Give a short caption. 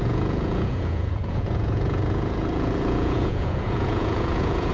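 Motorcycle running at steady road speed, heard from the moving bike as a constant low engine note under a steady rush of wind and road noise.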